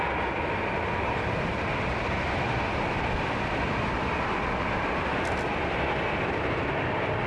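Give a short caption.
Boeing 747-8's four GEnx-2B turbofans on final approach with gear down: a steady jet drone with a faint whine, mixed with wind buffeting the microphone.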